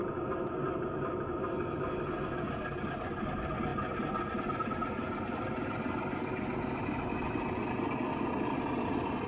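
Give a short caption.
DCC sound decoder in an O gauge Class 47 model playing a Sulzer 12LDA28 diesel engine through a large passive-radiator speaker.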